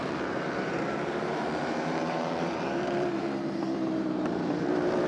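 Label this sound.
motorcycle engine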